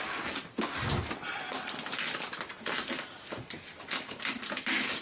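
Plastic packaging bag crinkling and rustling in irregular crackles as hands pull and handle it around a small boxed server; the sharpest crackle comes near the end.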